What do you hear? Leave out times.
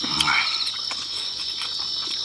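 Steady chorus of crickets chirping at night.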